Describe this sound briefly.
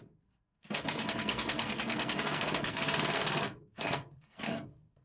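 Cordless impact driver driving screws up into the van's roof to hold wool insulation batting in place: three short bursts.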